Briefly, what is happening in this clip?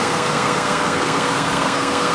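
A 30-ton-per-day millet milling line running.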